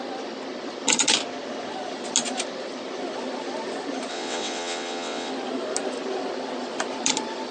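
Light, sharp metallic clicks and clinks of hands handling small wires and parts: a quick cluster about a second in, a single click a little later, and a couple more near the end, over a steady low hum.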